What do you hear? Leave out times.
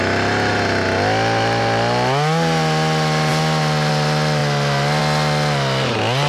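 Two-stroke chainsaw sawing the back cut to fell a tree.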